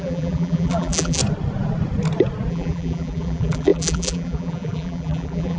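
Computer mouse clicking: a few sharp clicks in small clusters, about a second in, once near the middle, and three more close together past halfway. Under them runs a steady low hum.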